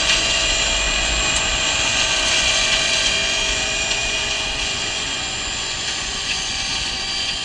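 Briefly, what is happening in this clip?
New Holland tractor driving a Shelbourne reach-arm flail mower cutting grass and reeds on a ditch bank: engine and spinning flail head running with a steady whine. It is loudest as the tractor passes close by and fades as it moves off.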